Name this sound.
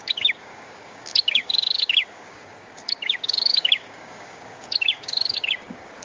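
songbird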